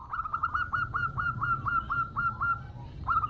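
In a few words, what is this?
zebra dove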